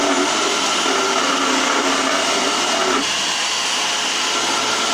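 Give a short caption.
Small benchtop mini wood lathe running with a steady high motor whine while a hand-held turning tool scrapes the spinning wooden blank.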